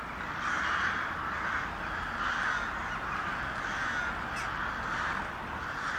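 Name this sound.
crow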